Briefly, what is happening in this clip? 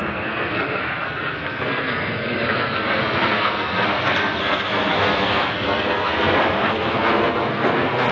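Jet noise from a formation of four fighter jets flying over, growing steadily louder, with a whooshing sweep in the pitch as they pass.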